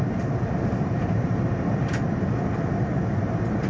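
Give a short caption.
Steady cabin noise of a Boeing 787-10 in the climb after takeoff, a deep even rumble of its GEnx-1B turbofans and the airflow past the fuselage, heard from a window seat beside the engine.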